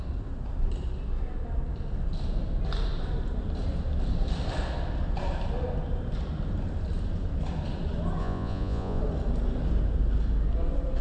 Frappant. Parkdeck 1. Stockwerk. 31.10.2009 - Große Bergstraße/Möbelhaus Moorfleet
Parkhaus Frappant 1.Stock 9
Hamburg, Germany